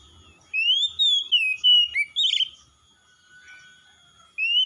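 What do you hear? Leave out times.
Oriental magpie-robin singing.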